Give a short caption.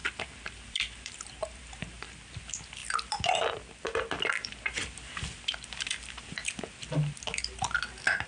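Close-up wet mouth sounds of a hard beer-flavoured lollipop being sucked and licked.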